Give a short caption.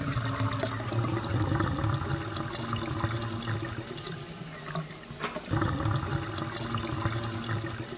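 Homemade mini water pump running: a small DC motor hums while water gushes from its plastic tube and splashes onto the soil.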